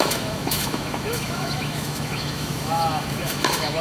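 Tennis racket striking the ball on two serves: two sharp pops about three and a half seconds apart, one just after the start and one near the end.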